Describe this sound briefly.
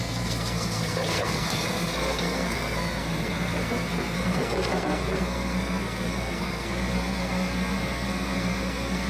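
Bobcat E10Z mini excavator's diesel engine running steadily while the machine works its boom, bucket and tracks.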